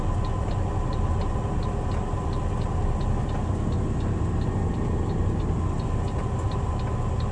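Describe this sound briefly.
Steady low drone of engine and road noise inside a truck cab at highway speed.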